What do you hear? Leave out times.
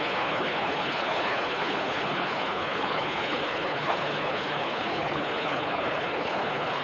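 Steady jet engine noise from an airliner: an even rush with a faint low hum underneath, holding level throughout.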